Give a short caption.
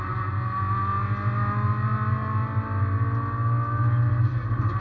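Subaru Impreza WRX STI's turbocharged flat-four engine heard from inside the cabin.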